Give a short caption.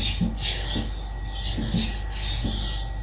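A steel nakiri blade being stroked back and forth on a fine-grit Naniwa Professional 5000 water stone, alternating edge-leading and edge-trailing strokes to lay on a small micro bevel.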